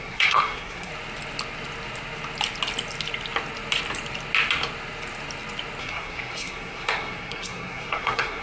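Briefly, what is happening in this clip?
Black plastic spatula stirring pork pieces in water in a stainless steel pot: liquid sloshing, with a few sharp knocks of the spatula against the pot, over a steady low hiss.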